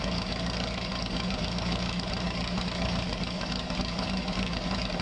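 VW Beetle's air-cooled flat-four engine idling steadily at low revs, running on hydrogen alone with its gasoline line disconnected.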